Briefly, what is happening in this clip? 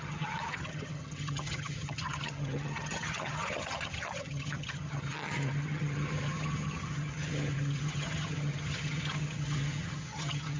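Hands squeezing and kneading soft wet red dirt in muddy water in a basin: irregular squelching and sloshing with occasional splashes, over a steady low hum.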